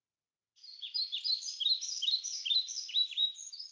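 Recorded birdsong opening a textbook listening track: quick repeated chirps and short falling whistles, starting about a second in.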